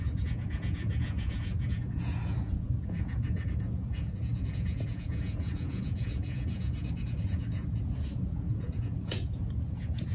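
Felt-tip marker scribbling back and forth on paper to fill in a small shape: a faint, fast scratching of many short strokes, with a few sharper ticks, over a low steady hum.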